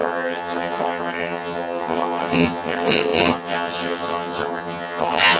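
A television play-by-play commentator talks over an old NBA game broadcast while a basketball bounces on the hardwood court, with a sharper knock about five seconds in.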